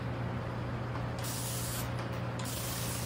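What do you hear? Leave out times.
Hand-held water spray bottle misting hair in several short hissing spritzes.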